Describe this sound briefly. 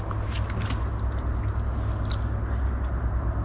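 A hooked bass splashing in the water beside the boat, over a steady low rumble and a high insect drone.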